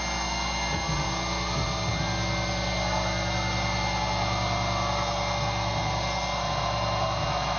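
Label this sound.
guitar feedback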